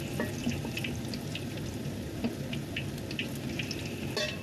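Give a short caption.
Batter-coated cauliflower florets deep-frying in hot oil in a wok: a steady bubbling sizzle, broken by a few short sharp clicks.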